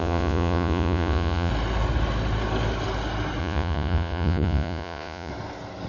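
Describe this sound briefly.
John Deere 6110 tractor's diesel engine running as the tractor drives past.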